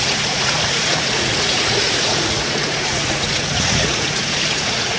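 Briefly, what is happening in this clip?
Continuous splashing and lapping of swimming-pool water as a swimmer swims freestyle.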